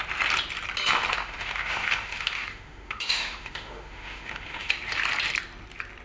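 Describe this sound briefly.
Mud crab pieces in their shells clattering against a metal wok as they are stirred, in two long bouts of knocks and clinks.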